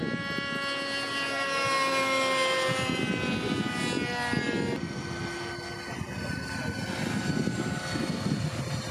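Radio-controlled model helicopter in flight: a high motor-and-rotor whine that slides slowly down in pitch, with an abrupt change about four and a half seconds in. A rough low noise sits underneath.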